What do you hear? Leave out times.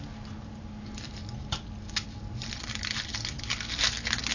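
An enamel pot of water boiling on a wood stove, a steady rumble with a few clicks.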